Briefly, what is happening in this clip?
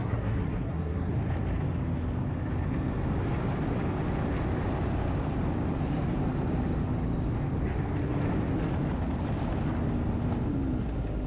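Ski-Doo snowmobile engine running steadily, a low, even drone.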